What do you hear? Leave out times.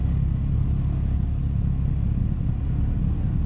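ATV engine running steadily as it is ridden, mostly a low-pitched sound with little change in speed.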